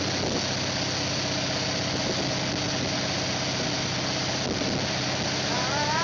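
Ski boat engine running steadily under way, with water rushing and spraying in the wake. A few rising, then held, tones come in near the end.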